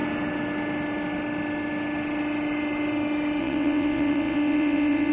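Hydraulic power unit of an industrial gas deep fryer running with a steady hum, one low tone with overtones, as it tilts the fryer's hood and basket up to discharge.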